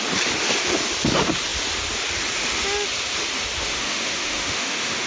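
Steady rushing hiss of a sled sliding fast over snow down a hill.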